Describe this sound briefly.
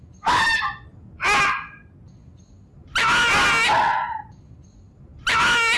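Fox calling.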